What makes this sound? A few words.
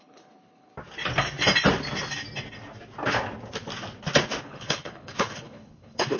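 work light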